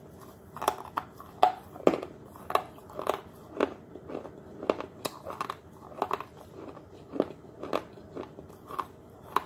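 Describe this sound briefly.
Hard, brittle edible clay pot being bitten and chewed.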